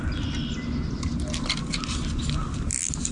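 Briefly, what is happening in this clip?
Fishing reel and rod being handled.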